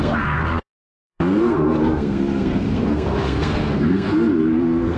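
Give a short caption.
Motocross bike engine heard from on board, revving up and dropping back again and again as the rider works the throttle around the track.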